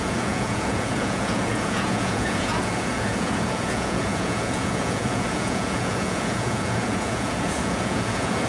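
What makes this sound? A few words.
train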